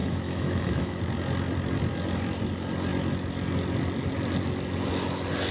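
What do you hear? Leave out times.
A vehicle's engine running steadily at cruising speed, heard from on board.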